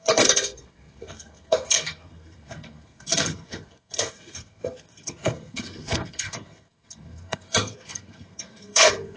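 Irregular clicks, taps and scrapes of hand tools against the roller and the fittings of a wooden roller shutter, while new straps are being fixed to the roller.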